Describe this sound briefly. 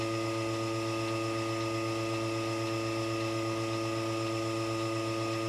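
Melasty electric milking machine's vacuum pump running with a steady hum while it draws milk from the cow through the teat cups and tubes into its stainless steel bucket.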